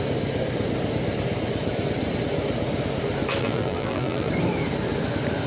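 Harley-Davidson V-twin motorcycle engines running steadily at low revs as a bike is ridden slowly through a cone course. There is a single sharp click about three seconds in.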